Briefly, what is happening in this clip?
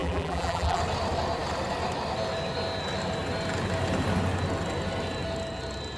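Battery-powered toy train running along plastic track: a steady thin whine from its small motor over the noise of its wheels on the rails.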